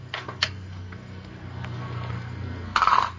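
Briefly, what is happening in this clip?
Wooden spatula tapping and scraping fried rice around a metal wok.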